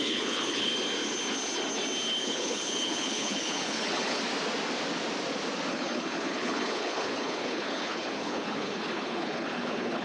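Blackburn Buccaneer's Rolls-Royce Spey jet engines at high power as it goes around from an aborted landing: a loud, steady roar with a high whine that dips slightly about three and a half seconds in. Recorded on Super 8 sound film.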